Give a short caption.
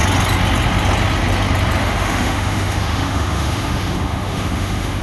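Water rushing into a canal lock chamber through its opened sluices.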